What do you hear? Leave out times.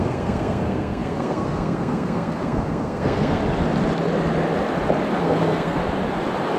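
Wind on the microphone over small waves washing onto a shallow sand flat.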